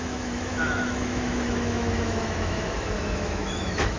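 Steady engine and road noise inside a moving air-conditioned bus on the highway, with a low steady hum and a faint click about three and a half seconds in.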